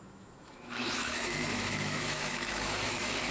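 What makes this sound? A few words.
car polisher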